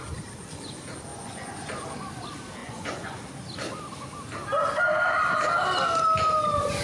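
A rooster crowing once, starting about four and a half seconds in: one long call of about two and a half seconds that drops a little in pitch at the end.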